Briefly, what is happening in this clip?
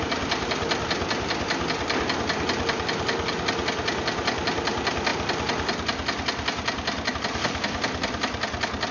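Sailmaster 366-76-12 heavy-duty industrial zigzag sewing machine stitching without pause, its needle bar and pullers beating out a fast, even rhythm.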